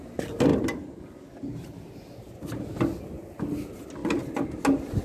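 Sheet-metal compartment door on a diesel locomotive's hood being unlatched and swung open: a sharp metallic clack about half a second in, followed by several lighter knocks and rattles of the latch and panel.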